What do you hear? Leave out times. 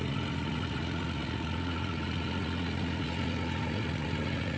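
Massey Ferguson 7235 tractor's diesel engine running steadily under load as it pulls a disc harrow through a field.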